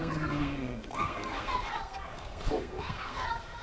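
Speech: a man's voice holds a long, falling, drawn-out cry into the first second, then goes on talking in short bursts.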